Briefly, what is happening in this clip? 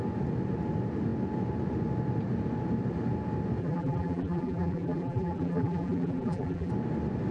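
Steady cabin noise inside a Boeing 787-8 airliner on approach with flaps extended: a low, even rush of airflow and engine noise, with a steady whine running through it.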